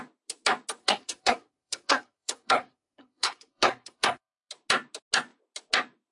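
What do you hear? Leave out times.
Small magnetic balls clicking as slabs of them are snapped onto a magnet-ball block.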